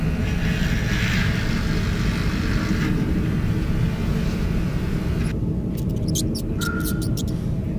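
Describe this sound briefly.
Electric hair clippers running steadily over a low rumbling drone while a head is shaved.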